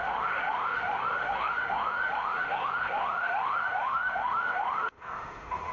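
Vehicle siren in a fast yelp: rapid rising sweeps, about two and a half a second, loud and even. It cuts off abruptly about four and a half seconds in, after which a fainter siren and street noise carry on.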